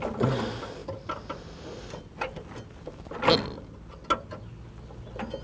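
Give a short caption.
Adjustable wrench clicking and scraping against a riding mower's steel blade while the bent blade is levered back into shape.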